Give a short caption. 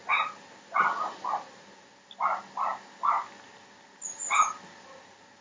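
A dog barking outside, heard faintly from indoors: about fourteen short barks, often in twos and threes.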